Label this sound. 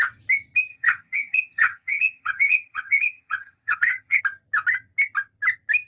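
bulbul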